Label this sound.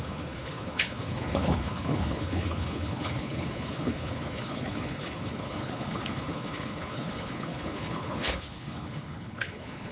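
garbage truck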